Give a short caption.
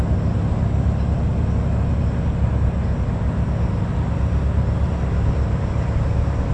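Steady low engine drone with a constant hum.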